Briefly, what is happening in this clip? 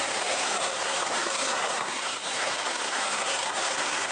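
Vietnam Railways passenger coaches rolling past close by, hauled by a D19E diesel locomotive: a steady rumble of steel wheels on the rails with a continuous clatter of wheel clicks. A faint thin squeal comes and goes.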